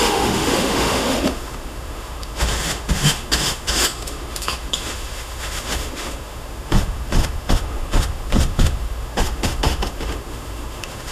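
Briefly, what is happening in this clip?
Palette knife scraping paint across a stretched canvas: scattered short scrapes and taps.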